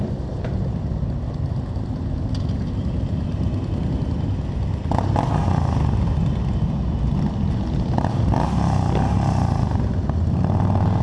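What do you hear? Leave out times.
Motorcycle engine running steadily under way, heard with wind rush on a helmet-mounted camera, among other motorcycles in a group ride. A higher engine note rises briefly a few times.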